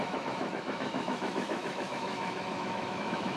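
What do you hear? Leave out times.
Freight cars of a manifest train rolling past close by: a steady, loud rolling noise of steel wheels on rail, with wheels clacking over the rail joints.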